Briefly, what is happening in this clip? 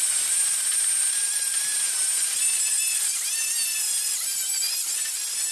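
A 7-inch angle grinder with a 24-grit sanding disc grinding down weld beads on a patched steel mower deck.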